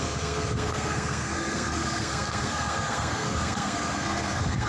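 Steady low mechanical rumble with a faint hum, as from an engine or machine running some way off, and two short low thumps, one about a second in and a louder one near the end.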